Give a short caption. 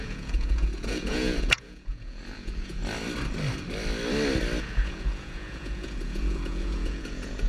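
Dirt bike engine heard from the rider's helmet camera, revving up and down as the throttle is opened and closed over the trail.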